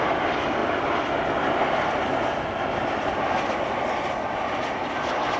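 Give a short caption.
Bombardier Global business jet's twin rear-mounted turbofans on final approach, passing low.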